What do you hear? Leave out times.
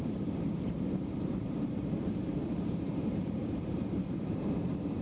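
Airbus A319's jet engines at takeoff thrust heard from inside the cabin during the takeoff roll: a loud, steady rumbling noise.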